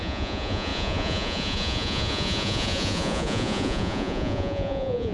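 Jet airliner's engines at takeoff thrust close by: a loud rushing engine noise with a high turbine whine, building to a peak about three and a half seconds in and falling in pitch near the end as the aircraft passes. The jet blast gusts across the microphone.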